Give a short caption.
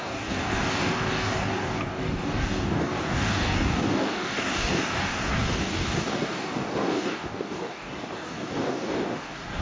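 Wheel loader's diesel engine running as its bucket pushes a load of rock and dirt, with stones scraping and tumbling.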